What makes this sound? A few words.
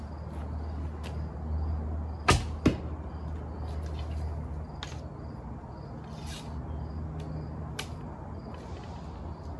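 bow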